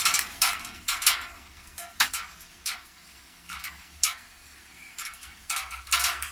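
Light rain: single raindrops tapping irregularly on a hard surface, sharp taps coming singly and in quick clusters.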